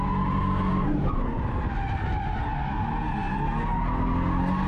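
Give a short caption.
Stock VS Commodore V6 heard from inside the cabin while drifting: the tyres squeal on a steady high note throughout, over engine revs that rise and fall.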